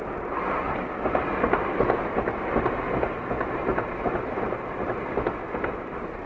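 Car driving at highway speed: steady road and tyre noise, with a run of light, irregular clicks and knocks from about a second and a half to five and a half seconds in.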